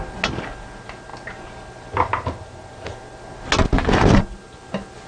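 Brass movement of an antique longcase clock, on its wooden seatboard, being lifted off its dial and set down on a workbench: a few light knocks and clicks, then a louder clatter of wood and metal about three and a half seconds in.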